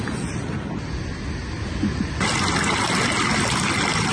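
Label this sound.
water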